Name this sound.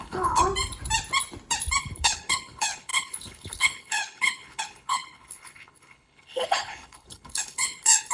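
squeaky toy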